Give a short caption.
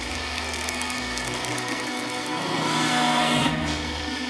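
Hydraulic press running steadily as its ram crushes a foil-wrapped chocolate Santa and foil-wrapped chocolates flat.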